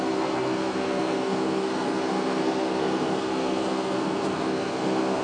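Boeing 757 turbofan engines at climb thrust just after takeoff, heard from inside the cabin over the wing: a loud, steady roar with several steady droning tones running through it.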